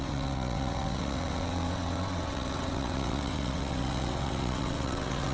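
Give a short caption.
International Harvester 3322 (Lawn-Boy built) two-stroke push mower engine running steadily at normal mowing speed while it is pushed across grass.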